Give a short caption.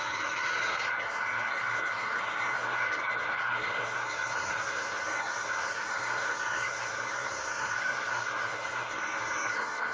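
Hair dryer running steadily, blowing on freshly painted action-figure armour to dry it: a constant rushing hiss with a steady high whine and a low hum beneath.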